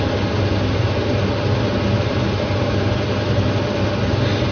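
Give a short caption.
Steady low hum of a fan or appliance motor, with a couple of faint soft rustles as enoki mushrooms are pulled apart by hand.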